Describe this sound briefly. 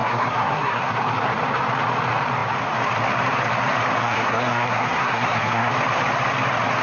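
Kadıoğlu CKS130D walnut hulling machine running: a steady motor hum under the wash of walnuts tumbling and rubbing against the spinning perforated stainless drum in water spray jets, stripping the green husks off the nuts.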